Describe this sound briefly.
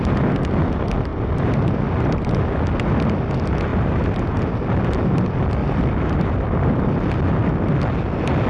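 Steady road and wind noise from a vehicle driving on a wet highway, with tyres running on wet asphalt, sprinkled with many light ticks.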